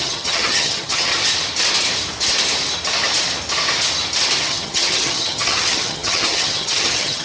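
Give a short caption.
A 4×4 pick-and-pick power loom with a jacquard head weaving at full speed.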